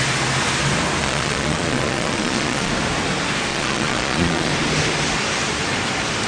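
Rain falling steadily, with a low rumble of thunder beneath it.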